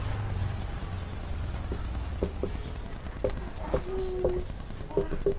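Felt-tip marker writing on a whiteboard: faint short strokes and scrapes of the tip as a word is written, with a brief squeak about two-thirds of the way in.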